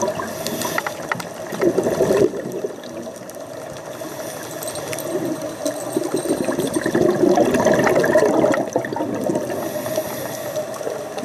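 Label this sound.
scuba bubbles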